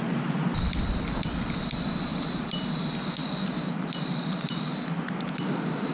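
Small handheld gas torch with a trigger igniter clicking about nine times, irregularly, while gas hisses from the nozzle: the torch being lit. The hiss breaks off near the end and returns fainter.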